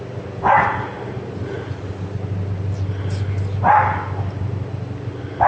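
A puppy barking three times, short sharp yaps a few seconds apart, while playing tug with a rope toy.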